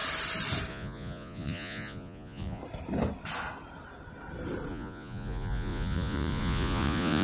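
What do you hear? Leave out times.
LiAZ 5292.67 city bus with a YaMZ-53624 natural-gas engine pulling away from a stop: a low engine rumble and tyre noise build steadily with a faint rising whine as it accelerates.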